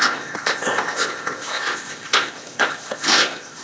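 Hands handling an airsoft goggle and mesh mask as the goggle is untied and lifted off: irregular plastic clicks, rattles and rustles of strap and string, about half a dozen, the loudest a little after three seconds in.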